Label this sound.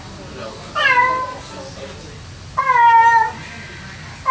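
cat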